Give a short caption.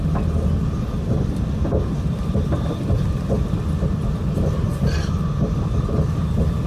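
Steady low rumble of a moving passenger vehicle heard from inside its cabin, with a faint steady hum and scattered short clicks and rattles.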